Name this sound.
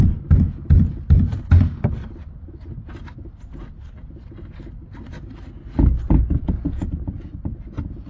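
thump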